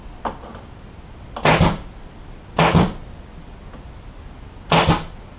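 Upholstery staple gun fired three times, each shot a sharp double crack, about a second and then two seconds apart, tacking vinyl upholstery down on a boat sundeck frame.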